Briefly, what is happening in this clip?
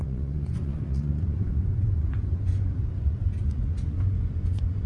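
Steady low rumble of a container ship's engine and machinery under way, heard in the wheelhouse.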